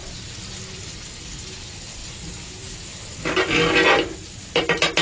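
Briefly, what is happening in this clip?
Butter beginning to sizzle on a hot ridged grill pan.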